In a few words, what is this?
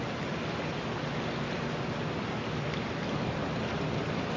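ambient noise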